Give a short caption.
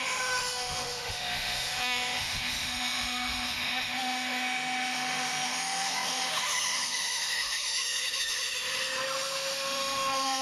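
Radio-controlled model speedboats running fast on the water, their small engines giving a loud, high-pitched drone. The pitch dips and climbs again several times as the boats slow for turns and speed up.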